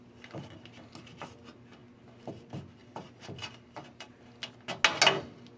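Scattered small clicks and rattles of hand tools and wire being handled while an electrical wire connection is made, with a louder clatter about four and a half seconds in.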